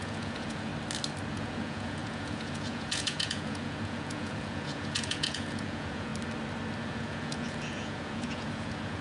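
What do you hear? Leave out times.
Paper and a clear plastic sheet being handled and pressed flat by hand, making a few short crinkling rustles.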